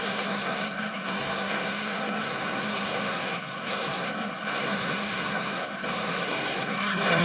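Quorn tool and cutter grinder running steadily, its wheel grinding relief onto the flutes of a tap as the tap is worked back and forth against it.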